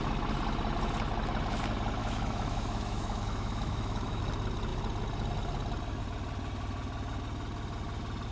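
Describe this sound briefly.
A vehicle engine running steadily.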